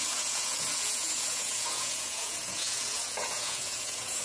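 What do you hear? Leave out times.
Pot of blended cauliflower soup heating on a gas stove: a steady sizzling hiss, broken by a few light clicks and knocks.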